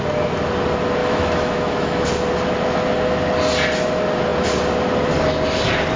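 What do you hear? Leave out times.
Cabin noise of a 2008 New Flyer D40LF diesel transit bus on the move: steady engine and road noise with a constant mid-pitched drivetrain whine.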